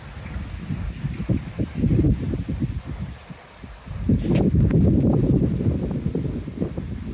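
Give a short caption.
Gusting wind hissing and rustling through a tall stand of bamboo, rising and falling in waves with three strong gusts. Each gust also buffets the microphone with a low rumble.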